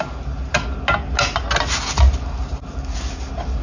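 Light clicks and taps of small kit parts being handled and set down on a work surface, the sharpest about one and a half seconds in, followed by a soft thump.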